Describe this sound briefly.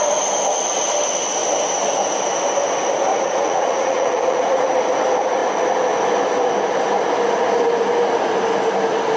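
E5 series Shinkansen bullet train passing through a station at speed: a long, steady rush of air and wheels.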